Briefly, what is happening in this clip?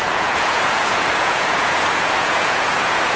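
Torrential rain falling hard on a paved street, a dense, steady hiss that never lets up.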